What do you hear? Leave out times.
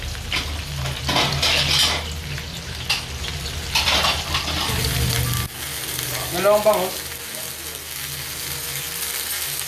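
Food sizzling in oil on a flat-top griddle, with a metal spatula scraping and turning it in repeated strokes.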